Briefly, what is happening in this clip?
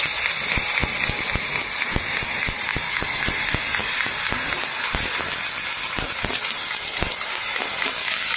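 Fiber laser cutter cutting sheet steel.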